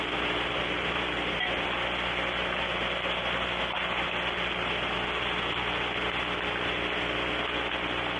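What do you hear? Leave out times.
Soft rain falling: a steady hiss with scattered ticks of single drops, over a faint steady electrical hum.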